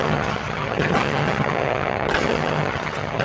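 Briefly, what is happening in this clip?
M4 rifles firing single shots, several sharp reports at uneven intervals, each trailing into echo over a steady wash of range noise.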